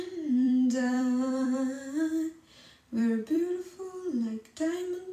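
A woman singing a wordless tune with no accompaniment, in three phrases of long held notes that step up and down in pitch.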